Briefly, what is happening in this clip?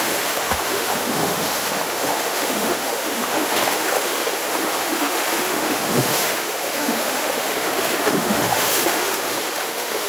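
Fast-flowing creek in flood after heavy rain, its muddy current rushing steadily.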